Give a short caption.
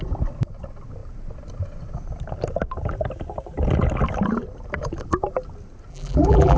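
River water gurgling and sloshing as heard by a camera plunged under the surface, with uneven surges of bubbling.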